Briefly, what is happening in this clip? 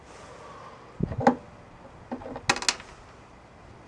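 A few scattered small metallic clicks and clinks: tools and metal parts being handled, with the drill stopped.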